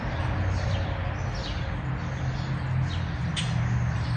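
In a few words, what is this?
birds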